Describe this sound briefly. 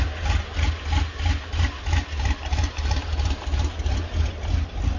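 Early Ford Bronco's engine idling as the truck creeps past.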